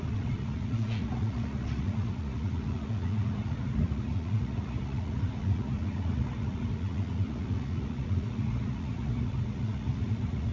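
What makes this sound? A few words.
machine hum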